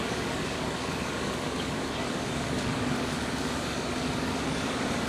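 Steady outdoor background noise: an even, continuous rumble with a faint low hum and no distinct events.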